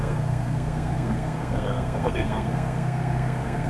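An engine idling steadily with a low hum, with faint indistinct voices about halfway through.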